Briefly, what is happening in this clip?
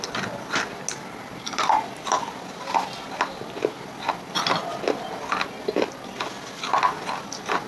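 Wet clay pot chips being bitten and chewed: a run of sharp, irregular crunches and clicks, some much louder than others.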